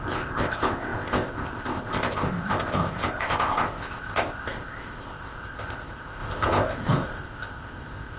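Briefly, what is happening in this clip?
Fan parts and hand tools being handled during assembly.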